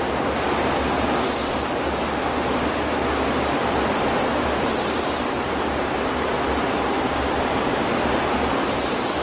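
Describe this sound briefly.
Compressed-air paint spray gun hissing as blue metallic base coat is sprayed onto a plastic grille.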